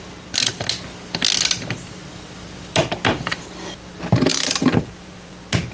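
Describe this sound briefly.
Socket ratchet clicking in short, irregular runs as bolts on the engine's crankcase cover are turned in, with the odd clink of metal parts.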